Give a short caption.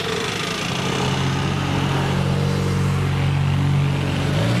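Small birds chirping, with a few sharp clicks.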